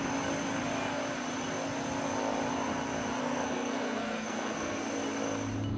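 A twin-engine propeller plane's engines and propellers running loud on the runway, a steady rushing noise with a thin high whine over it. A strong low hum comes in near the end.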